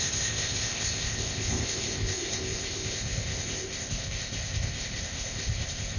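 Passenger train running through a station, heard from inside the coach. A steady low rumble of the wheels on the rails, with a busy mechanical rattle over it.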